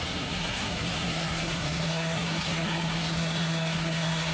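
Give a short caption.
Vehicle engine running steadily, a continuous low-pitched drone.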